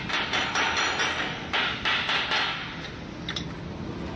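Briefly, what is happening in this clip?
Hand hammer striking the folded seam of a rolled galvanized steel sheet, backed by a flat steel bar.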